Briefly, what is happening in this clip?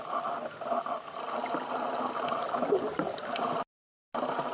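Underwater sound picked up by a camera below the surface.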